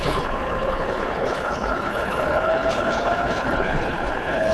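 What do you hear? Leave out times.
Electric commuter train heard from inside the car as it pulls away from a station: the traction motors whine in several tones that rise slowly in pitch as the train gathers speed, over a steady rumble of wheels on rail.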